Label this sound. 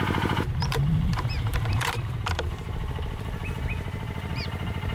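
rifle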